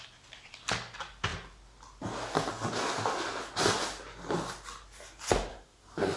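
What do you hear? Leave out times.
Plastic packaging and cardboard rustling and crinkling as items are rummaged out of a cardboard shipping box. A few light clicks come first.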